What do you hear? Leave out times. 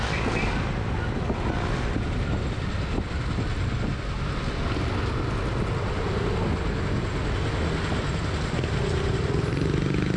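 Steady road noise from a moving vehicle: engine and traffic sound with wind rushing over the camera's microphone.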